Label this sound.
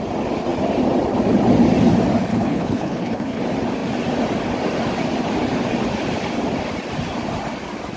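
train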